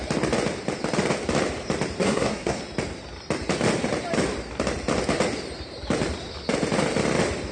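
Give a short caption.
Aerial fireworks going off in quick succession: a nearly unbroken run of bangs and crackles as shells launch and burst low overhead.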